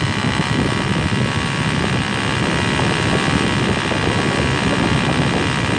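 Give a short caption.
Homemade single-cylinder nitro model engine running at a steady speed, with no change in pitch.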